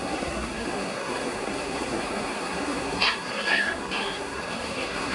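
Steady rush of knee-deep floodwater. From about three seconds in, a pet gives several short high cries.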